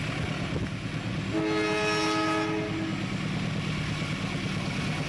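An approaching diesel locomotive sounds its horn once, a steady multi-note blast of about a second and a half starting about one and a half seconds in, over a steady low rumble.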